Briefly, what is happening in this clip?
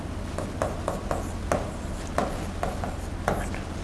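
Pen tip tapping and scratching on the screen of an interactive display board during handwriting: a string of irregular light clicks, over a steady low hum.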